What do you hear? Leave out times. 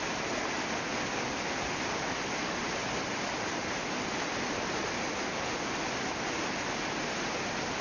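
Whitewater river rapids rushing over and around boulders: a loud, steady wash of water noise that does not let up.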